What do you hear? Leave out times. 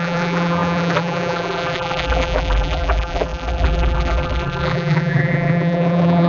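Mercedes S63 AMG's 5.5-litre twin-turbo V8 through custom stainless-steel rear silencers, accelerating hard: the engine pitch climbs, falls away.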